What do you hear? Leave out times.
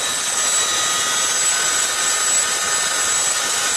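CH-47 Chinook helicopter running on the ground, heard from inside the cabin at the open rear ramp: a loud, steady turbine whine with several high held tones over an even rushing noise.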